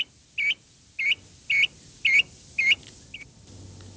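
A bird calling the same short chirp over and over, about two a second, seven times, each call dipping and then rising in pitch; the last call is cut short.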